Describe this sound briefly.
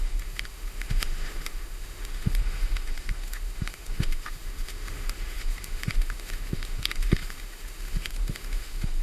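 Skis running through deep powder snow, with wind rumbling on the microphone and frequent sharp knocks spread irregularly through the run.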